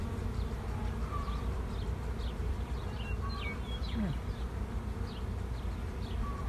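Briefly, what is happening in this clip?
A mass of honeybees buzzing steadily around an open hive.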